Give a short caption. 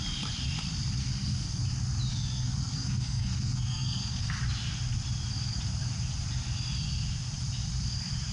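Insect chorus: a steady high trilling drone, with scattered short chirps, over a low steady rumble.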